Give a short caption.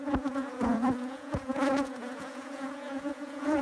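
Honey bees buzzing around an opened hive, a steady hum of many bees, with several sharp knocks and clicks over it.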